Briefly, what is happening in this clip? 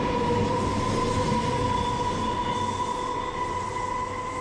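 EMU local train running alongside the platform: a steady rumble of wheels on rails with an electric motor whine that rises slowly in pitch as the train picks up speed.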